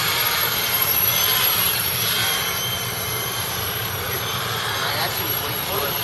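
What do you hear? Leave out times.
Small electric RC model Yak plane's motor and propeller whining overhead, the pitch rising and falling as the throttle changes, over a steady low hum.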